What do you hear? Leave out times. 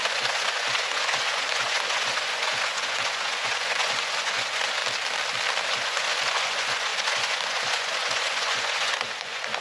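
Steady rain falling, an even hiss full of fine patter.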